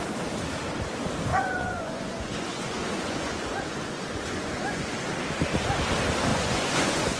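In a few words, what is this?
wind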